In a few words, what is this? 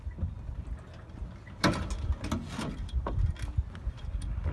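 spinnaker pole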